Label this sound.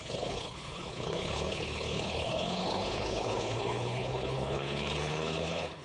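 boat engine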